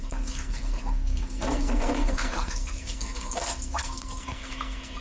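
Plastic handling noise as the palm rest is taken off a Mad Catz RAT 6+ gaming mouse. There is a scraping rustle about one and a half seconds in, the loudest part, and two shorter scrapes near the four-second mark, over a faint steady hum.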